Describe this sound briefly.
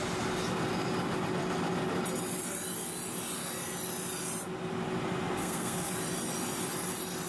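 A motor-driven belt grinder hums steadily while a steel knife blade is pressed against the abrasive belt.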